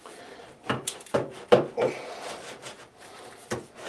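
Two sections of double-wall Type B metal vent pipe being rolled and wiggled together to seat the joint: thin sheet metal knocking and scraping, with a few sharp knocks about a second in and another near the end.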